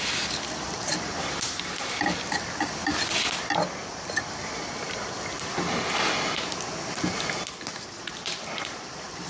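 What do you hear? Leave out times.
A kitchen knife slicing and scraping through a raw trout fillet on a wooden cutting board.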